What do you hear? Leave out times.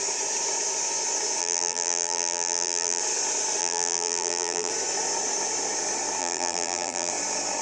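Electric motor running at a steady speed: a constant hum with a high whine that does not change.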